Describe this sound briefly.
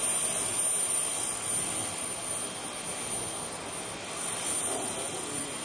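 Tupolev Tu-154B-2's three NK-8-2U turbofan engines running, steady jet noise with a thin high whine and small swells in level.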